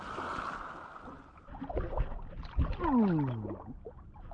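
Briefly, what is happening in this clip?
A person jumping into lake water.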